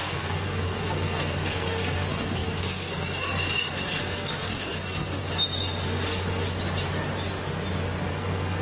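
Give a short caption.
Excavator diesel engines running steadily at a demolition site.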